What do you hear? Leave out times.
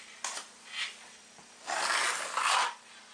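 A steel drywall knife scrapes joint compound in a metal mud pan and spreads it across ceiling patches. A few light clicks and taps come first.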